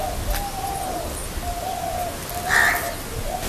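A crow cawing once, about three seconds in, with a faint low bird call repeating over and over in the background.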